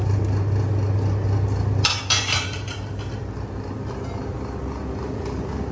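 A metal ladle and a steel pot clinking against a bowl while soup is served: a short clatter of clinks about one and a half seconds in. Until then a steady low hum runs underneath, and it cuts off suddenly just before the clinks.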